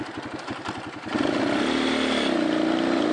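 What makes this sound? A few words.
motorcycle engine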